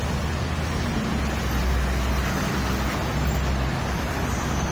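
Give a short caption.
Steady city street traffic noise.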